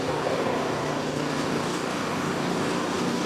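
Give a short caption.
Craftsman snowblower's 208cc engine just after a pull-start on a little choke.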